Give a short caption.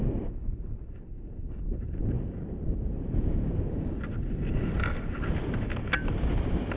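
Wind from the flight of a tandem paraglider buffeting the camera microphone: a low rumble that swells and eases.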